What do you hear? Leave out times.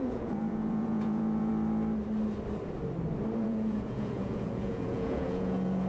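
Honda Civic race car's engine heard from inside the cabin under hard acceleration.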